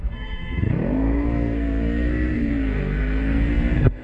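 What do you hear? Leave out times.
Sportbike engine revving up and down.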